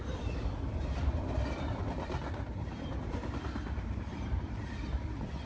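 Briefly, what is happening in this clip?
Double-stack intermodal train's container well cars passing close by at speed: a loud, steady rumble of steel wheels on rail with a fast, regular clickety-clack.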